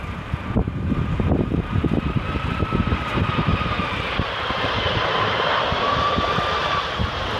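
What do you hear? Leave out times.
Boeing 747 jet engines whining and rumbling as the airliner comes in to land.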